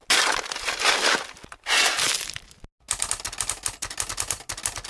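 A scraping, rustling noise for about two and a half seconds. About three seconds in, typewriter keys start clacking in a quick, even run of several strikes a second.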